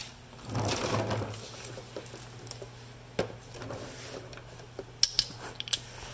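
Rustling and shuffling as the camera is moved under the car, then a few sharp metallic clicks and clinks of hand tools, over a steady low hum.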